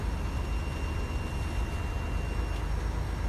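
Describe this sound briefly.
Fishing boat under way: a diesel engine running steadily with a deep rumble, mixed with wind and water noise and a faint steady high whine.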